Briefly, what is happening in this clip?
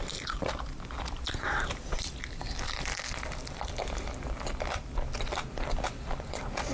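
Close-miked chewing and crunching of crispy fried food: a dense, irregular run of sharp crackly bites and chews.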